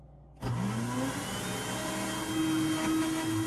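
Electric blender switching on about two-thirds of half a second in, its motor whine rising as it spins up, then running steadily as it blends frozen berries with almond milk into a smoothie.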